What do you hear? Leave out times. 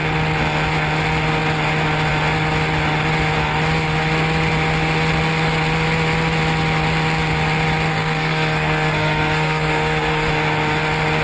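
Propeller-driven model airplane in steady flight: its motor and propeller drone at one held pitch, with wind rushing over the onboard camera.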